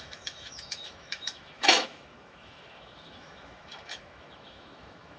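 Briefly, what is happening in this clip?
Scattered sharp metallic clicks and ticks of bolts and nuts being started by hand into a metal motorcycle grab rack, some coming in quick little runs.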